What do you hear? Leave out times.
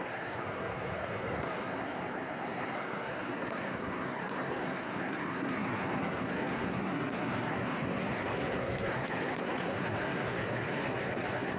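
Steady rush of running water from a stream or rapids, growing slightly louder.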